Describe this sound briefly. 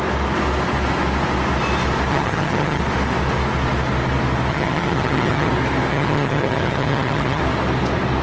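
Steady low drone of an idling diesel engine, even and unbroken, over the hum of street traffic.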